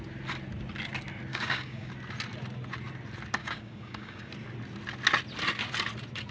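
Crinkling and rustling of a clear plastic bag as a hand rummages through it for a remote, in short irregular crackles that grow busier near the end. A faint steady low hum sits underneath and weakens about halfway.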